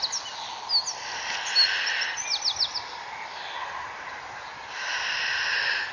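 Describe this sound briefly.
Outdoor birdsong.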